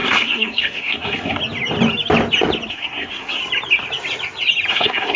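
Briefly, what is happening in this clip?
A flock of young Barred Plymouth Rock chickens peeping constantly and clucking as they peck at feed, with a few sharp knocks.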